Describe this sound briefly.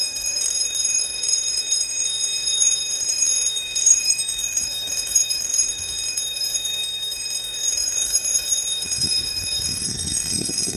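Mechanical warning bell of a footpath level crossing ringing continuously, signalling that a train is approaching.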